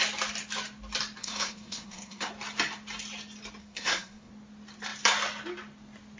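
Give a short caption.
Aluminium foil crinkling and crackling as a foil-wrapped brownie is unwrapped by hand.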